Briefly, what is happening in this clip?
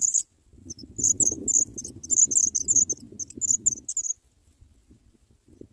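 African pipit nestlings begging: rapid runs of thin, very high-pitched calls in irregular bursts, over soft rustling in the grass nest.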